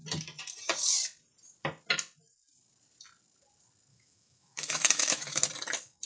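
A deck of reading cards being shuffled by hand: bursts of quick papery clicking, a pause of about two seconds in the middle, then a longer, louder run of shuffling near the end.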